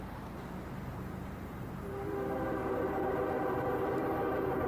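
Approaching diesel freight locomotive, its rumble growing louder; about two seconds in it sounds its air horn, several tones at once, held steady.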